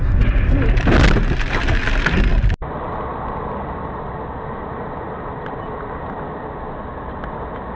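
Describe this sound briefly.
In-car dashcam audio of a moving car: heavy low road and wind rumble.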